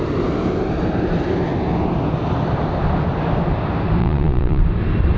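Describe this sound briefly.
McDonnell Douglas MD-82 airliner's rear-mounted Pratt & Whitney JT8D turbofans on landing approach, passing low overhead.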